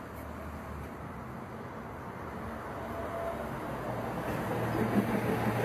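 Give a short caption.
City street traffic.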